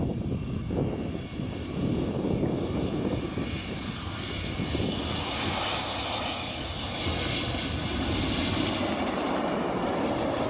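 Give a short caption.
Loud, steady rushing noise like jet aircraft engines.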